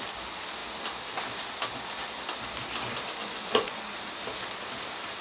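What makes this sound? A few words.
dental instruments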